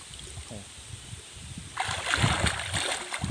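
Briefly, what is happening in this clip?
Pond water splashing and sloshing as a gill net is worked by hand, in two bouts.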